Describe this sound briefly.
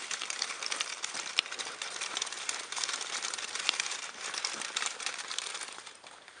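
Toy doll's pram rolling over cobblestones.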